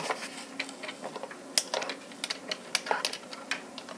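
Irregular small plastic clicks and taps from a toy truck and its grappling-hook launcher being worked by hand.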